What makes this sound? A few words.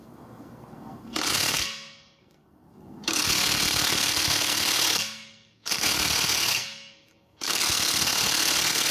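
impact wrench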